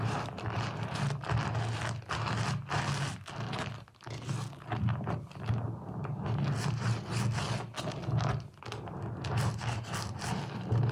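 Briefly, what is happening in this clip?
Hands squeezing and rubbing a soap-soaked sponge in thick lather: a dense, continuous run of small wet crackles with a couple of short lulls.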